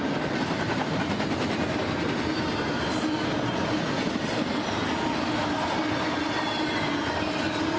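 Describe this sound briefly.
Intermodal freight cars loaded with double-stacked containers rolling past close by. A loud, steady rumble of steel wheels on rail with a constant low hum, and faint high whines that slide slowly in pitch.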